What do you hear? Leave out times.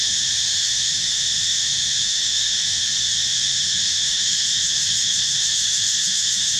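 Insect chorus buzzing loudly and steadily, a high-pitched sound that holds unchanged throughout.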